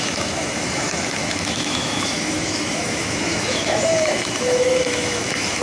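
A mourning dove cooing faintly in the distance: a few soft, low notes in the second half, the first rising, then a longer steady one. Faint scattered ticks sound over quiet outdoor ambience.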